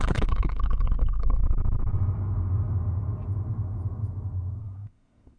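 TV programme title sting: a rising whoosh into a loud, deep rumbling boom that holds for about two seconds, then fades away over the next three.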